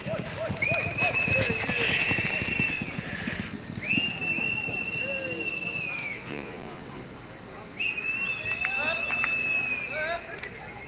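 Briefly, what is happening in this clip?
Crioulo horses galloping on a dirt arena, their hoofbeats thudding, mixed with people's shouts.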